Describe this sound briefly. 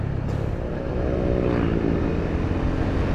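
Suzuki Gixxer 250's single-cylinder engine running while riding, over a steady haze of wind and road noise.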